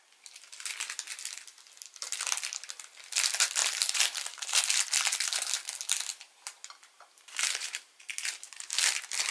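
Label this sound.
plastic bag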